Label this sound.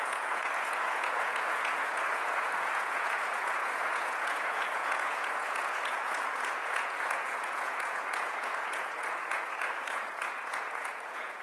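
audience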